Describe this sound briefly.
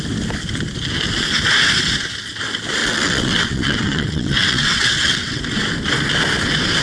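Wind buffeting the microphone of a pole-held camera while skiing downhill.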